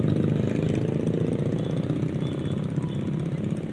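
Engines of a slow-moving convoy of cars and motorbikes, running steadily at low speed, with voices mixed in.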